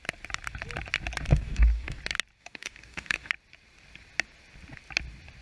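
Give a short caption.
Rain clicking and crackling on a wet handheld camera.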